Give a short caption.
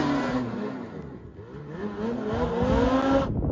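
Snowmobile engines revving hard, their pitch climbing and dropping again and again as the throttle opens and closes.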